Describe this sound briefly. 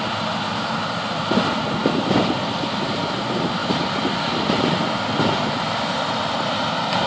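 Claas combine harvester running while harvesting maize: a steady drone of the engine and threshing machinery.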